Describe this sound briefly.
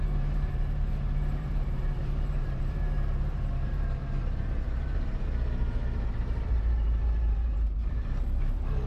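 Zetor 7011 tractor's four-cylinder diesel engine running under way, heard from inside the cab.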